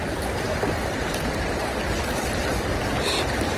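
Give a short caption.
Steady rushing of a river's current flowing past, with a few short sharp clicks.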